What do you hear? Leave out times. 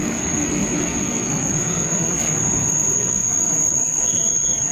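Electric commuter train running alongside the platform.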